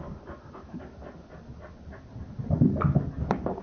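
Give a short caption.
Corgis running and scrambling after a ball on carpet, their paws thudding close to a floor-level camera in two bursts.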